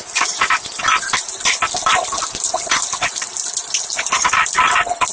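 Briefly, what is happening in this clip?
Batter-coated paneer pakodas deep-frying in hot oil in an aluminium kadai: a steady sizzle that grows louder as more pieces go in.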